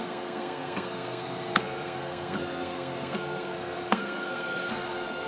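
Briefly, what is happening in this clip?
Makerbot Thing-o-Matic 3D printer running a print: its motors give a steady whine of several held tones.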